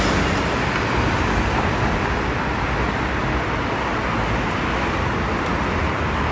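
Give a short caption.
City street traffic: cars and buses driving past, a steady rush of tyres and engines.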